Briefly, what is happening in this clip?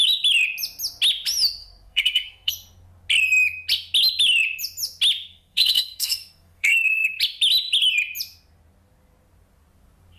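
Orange-headed thrush singing.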